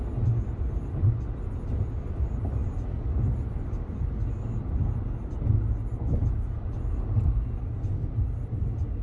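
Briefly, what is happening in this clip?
Steady low rumble of a car on the move, with road and tyre noise heard from inside the cabin.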